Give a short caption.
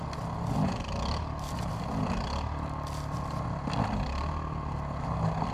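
Toro Power Clear 518 ZR single-stage snowblower's small engine running.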